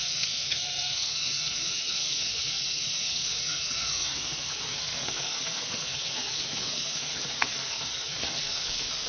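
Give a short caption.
A steady high-pitched hiss throughout.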